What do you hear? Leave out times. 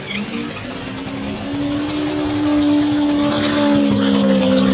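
Car engine revving hard at high rpm in a burnout.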